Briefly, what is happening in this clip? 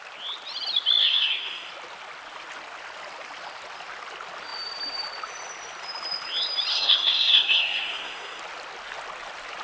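River water running over a small cascade, a steady rushing that fades in and slowly grows.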